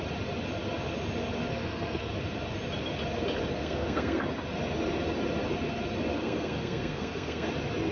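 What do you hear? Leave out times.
Machinery running steadily and loudly, with a thin high whine that wavers slightly in pitch.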